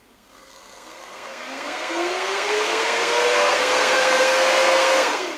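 A newly fitted small electric blower fan in an inflatable costume, run from a battery as a test: it spins up with a rising whine and a growing rush of air, runs at full speed, then is cut off about four and a half seconds in and winds down with a falling whine. It is working properly.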